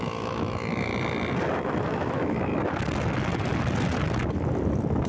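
Bajaj Chetak two-stroke scooter running at speed, its modified exhaust loud, mixed with heavy wind noise on the microphone.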